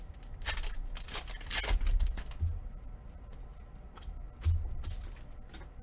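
Foil Pokémon booster pack wrapper torn open and crinkled: a crackling rustle about half a second in that lasts about a second and a half. Then a handful of cards is handled, with another short crinkle about four and a half seconds in.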